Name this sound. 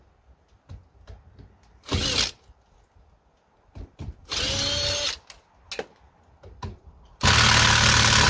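cordless drill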